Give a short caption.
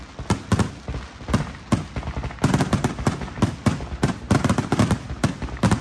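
Aerial fireworks shells bursting in rapid succession.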